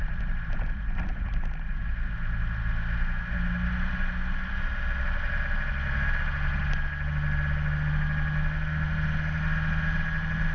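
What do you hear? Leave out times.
A car engine runs steadily while driving, heard from a camera mounted on the bonnet.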